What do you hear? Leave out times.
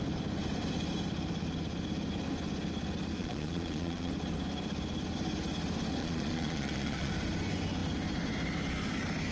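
An engine idling steadily, a loud, even low hum with no change in speed.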